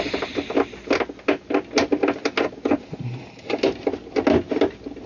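Hard plastic playset pieces handled and fitted together: a run of irregular small clicks and taps, with a few sharper knocks as the parts are pushed into place.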